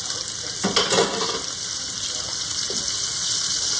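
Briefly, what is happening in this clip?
Sliced onions sizzling in hot oil in a nonstick pot, a steady frying hiss that grows a little louder past the two-thirds mark.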